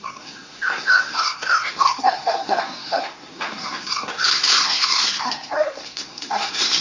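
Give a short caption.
Three-week-old puppies whimpering and squeaking: many short, high little calls that mostly slide down in pitch, coming in quick runs, with light clicks and scuffles among them.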